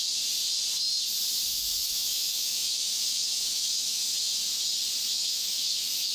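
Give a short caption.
Steady, high-pitched chorus of insects buzzing, with a fast pulsing shimmer.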